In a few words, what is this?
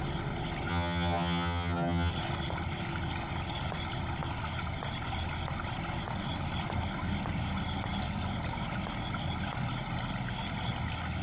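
car door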